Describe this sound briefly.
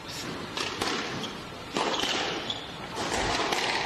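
Squash rally.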